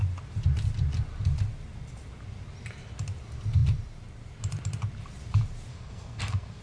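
Typing on a computer keyboard: scattered, irregular key clicks with dull knocks.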